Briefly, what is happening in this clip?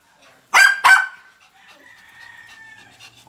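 A small dog barking in short, sharp yaps.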